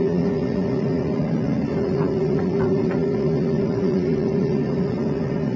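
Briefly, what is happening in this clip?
JCB 3DX backhoe loader's diesel engine running steadily at working revs, a constant hum with a steady whining tone on top.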